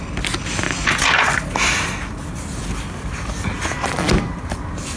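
Paper rustling as pages of a printed textbook are turned by hand, in a few short bursts, the loudest about a second in, with sharper flicks near the end.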